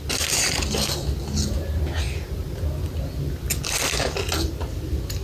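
Two short bursts of rustling and crinkling, just under a second in and again about four seconds in, as gram flour (besan) is added to a steel mixing bowl.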